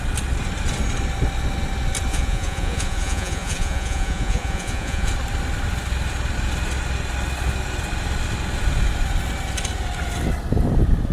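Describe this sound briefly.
Motorbike engine running steadily while riding along a road, with wind buffeting the microphone; a faint whine drifts slowly in pitch.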